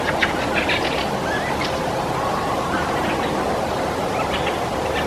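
Fieldfares calling: several short, scattered bursts of dry, chattering chack calls.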